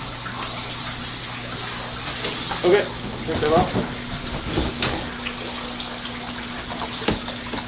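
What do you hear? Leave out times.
Steady running water with a low hum from a large aquarium's pumps and filtration.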